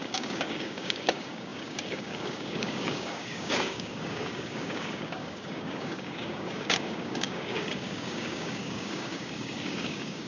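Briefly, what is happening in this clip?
Ibis Ripmo AF full-suspension mountain bike riding fast down a dirt trail: steady tyre rumble with wind buffeting the chest-mounted camera's microphone, broken by scattered sharp clicks and knocks from the bike over bumps.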